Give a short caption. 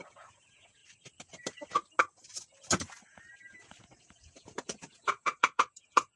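Irregular knocks and taps in clusters, from hand building work on a wooden egg rack inside an old refrigerator being made into an incubator. Short bird calls sound faintly now and then.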